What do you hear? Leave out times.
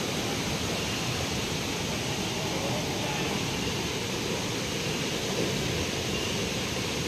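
Steady rush of flowing water in a shallow stream fed by a waterfall.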